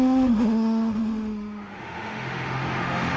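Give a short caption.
Chrysler Viper GTS-R race car's V10 engine at full throttle.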